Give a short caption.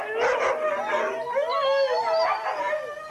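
A group of Siberian huskies howling and yipping together, many voices wavering and overlapping without a break.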